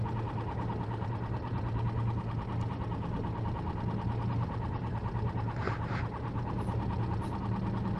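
A small motor running steadily, a low hum with a fast even pulse. A short noisy rustle breaks in about five and a half seconds in.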